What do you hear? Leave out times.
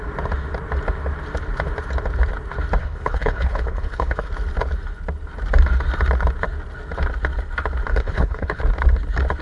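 Mountain bike descending a dirt forest trail: knobby tyres rolling over dirt and leaf litter, the bike rattling and clattering over roots and bumps, over a steady low rumble.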